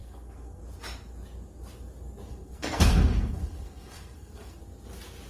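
Someone moving about the workshop: faint scattered knocks and clicks, and one heavy low thump a little past halfway, the loudest sound.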